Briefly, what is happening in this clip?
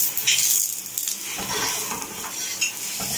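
A paratha frying on a hot iron griddle pan, with a steady faint sizzle.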